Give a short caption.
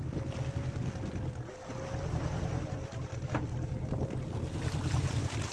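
Charter fishing boat underway: its engine runs with a steady low hum, under wind and water rushing along the hull.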